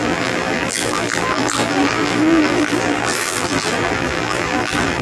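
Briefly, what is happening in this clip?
Close-up eating sounds: chewing with wet mouth clicks and smacks while eating spicy balbacua, a gelatinous stewed beef dish, with rice by hand. Scattered sharp clicks over a steady low hum.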